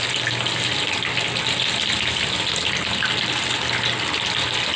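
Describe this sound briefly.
Flour-coated chicken pieces deep-frying in hot oil in a wok: a steady crackling sizzle with a constant stream of fine pops.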